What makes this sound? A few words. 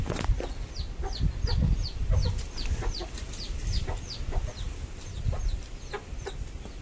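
chicken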